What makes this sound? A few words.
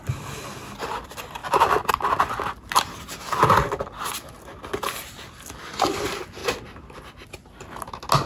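cardboard box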